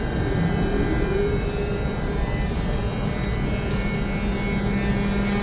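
Siemens Vectron electric locomotive humming steadily, with an electrical whine that rises slowly in pitch as its traction equipment powers up to start the freight train. There is a brief louder noise at the very start.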